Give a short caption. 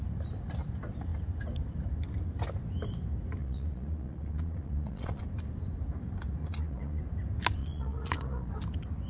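Small birds chirping.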